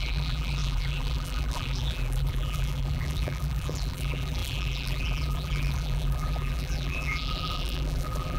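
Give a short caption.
Black Labrador chewing a frozen raw bluegill, with scattered crunches and clicks as its teeth work through the fish, over a steady low outdoor background hum.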